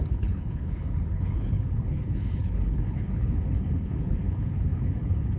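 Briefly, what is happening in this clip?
Airliner cabin noise on landing: a loud, steady roar of engines and air.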